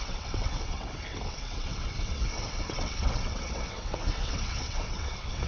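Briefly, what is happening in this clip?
Mountain bike ridden fast down a rough, rocky trail: constant rumble of wind on the microphone and tyres on dirt, with rattling and knocks from the bike over rocks and roots. A high whirr runs over it and cuts out briefly a few times.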